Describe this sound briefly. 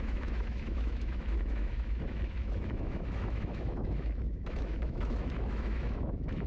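Steady wind rumble buffeting a helmet or handlebar camera's microphone while riding a bike down a rocky dirt trail, with scattered knocks and rattles from the tyres and bike over loose rocks.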